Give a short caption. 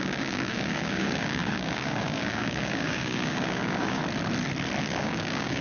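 Engines of a pack of racing quad bikes, revving and running hard together, the pitch rising and falling as the riders work the throttles.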